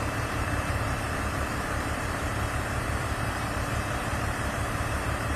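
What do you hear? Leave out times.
Rice combine harvester's engine running steadily while it unloads grain through its auger into a truck: an even low throb with a faint steady high whine over it.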